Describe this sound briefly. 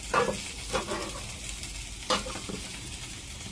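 Chopped leafy greens sizzling in a pan, a steady hiss.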